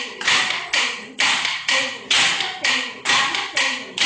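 Sharp wooden taps beating time for Bharatanatyam nattadavu practice. They fall about twice a second in a repeating uneven pattern, each strike dying away quickly.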